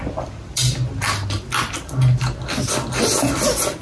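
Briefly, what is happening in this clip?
Close-up chewing of rice and fatty pork.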